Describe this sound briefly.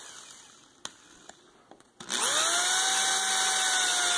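Electric drill boring into a wooden truss with a long twist bit. The motor whines steadily, its pitch dipping as the bit bites into the wood.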